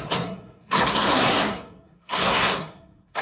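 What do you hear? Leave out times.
Power drill run in short bursts, about eight of them.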